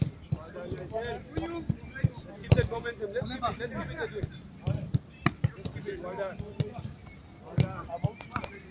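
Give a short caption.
A football being kicked and caught in goalkeeper drills: repeated sharp thuds at irregular intervals.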